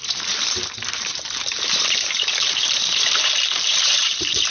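Dry pasta shells pouring out of a plastic bag into a pot of boiling water: a rushing patter of shells dropping into the bubbling water, louder from about two seconds in, with a few low knocks near the end.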